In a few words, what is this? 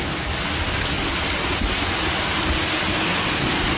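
rain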